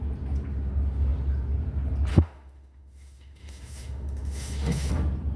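Handling noise as a hooked rabbitfish is struck and brought in on a light jigging rod: a steady low hum, a sharp click about two seconds in, a brief quiet spell, then rustling and clattering.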